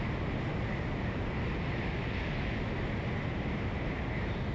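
Shinkansen bullet train running alongside the platform: a steady rush of wind and rail noise.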